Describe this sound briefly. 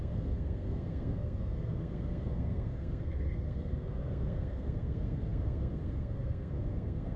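Inside the cabin of a DMS-remapped BMW E60 M5 at around 160 mph.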